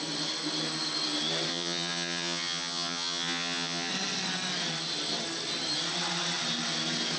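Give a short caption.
Hobbyking X4 quadcopter's motors and propellers buzzing steadily while it hovers low, the pitch wavering up and down.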